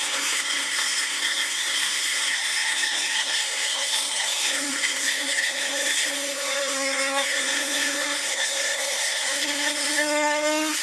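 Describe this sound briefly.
Chicago Electric oscillating multi-tool with a carbide tile blade running steadily as it grinds out grout along the edge of an old floor tile, a high hum over gritty scraping. Its pitch dips for a moment a few times as the blade is pressed harder into the grout.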